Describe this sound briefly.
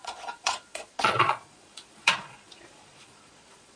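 Metal canning lids clicking as they are set onto glass mason jars one after another.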